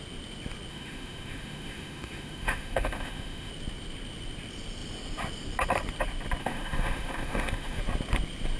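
Unicycle rolling along a dirt forest trail: scattered clicks and knocks as the wheel and frame go over bumps, growing busier from about two and a half seconds in, with the sharpest knock about midway. A faint steady high tone sits underneath.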